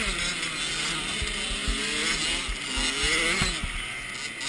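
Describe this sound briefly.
Small 65cc two-stroke motocross bike engine revving up and down again and again as the rider accelerates, shifts and rolls off, with wind rumble on the chest-mounted camera.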